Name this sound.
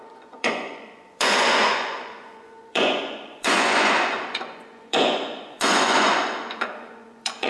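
hammer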